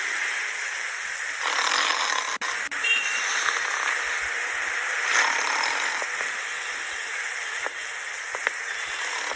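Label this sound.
snoring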